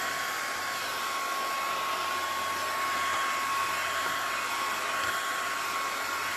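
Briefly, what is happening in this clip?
Bissell IconPet Pro cordless stick vacuum running steadily with a high motor whine while it vacuums a fabric couch.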